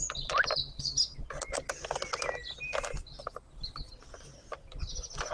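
Small birds chirping, over sharp clicks and taps from a screwdriver and the plastic housing of a Stihl MSA 120 C battery chainsaw being handled, a cluster of clicks one and a half to two and a half seconds in and a single sharp one near the end.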